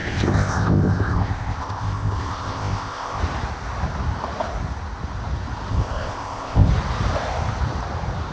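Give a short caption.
Strong wind buffeting the microphone, with road traffic passing close by on the adjacent lanes.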